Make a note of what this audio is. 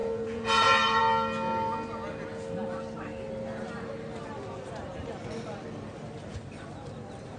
Soundscapes > Urban
Corfu - Corfu Town, Church Tolling Bells, People, Birds, Calm
Field-recording made in Corfu on an iPhone SE in the summer of 2025.
tolling, tollingbells, church, corfutown, corfu, bells